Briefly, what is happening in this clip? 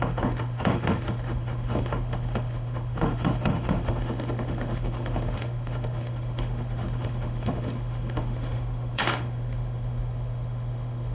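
A plastic pry tool scraping and clicking against a laptop screen's bezel strip on a wooden bench, in short irregular bursts of small clicks.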